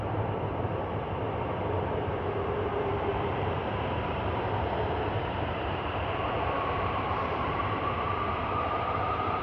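Metro train approaching an underground station through the tunnel: a steady rumble, with a whine that rises in pitch from about six and a half seconds in as the train nears the platform.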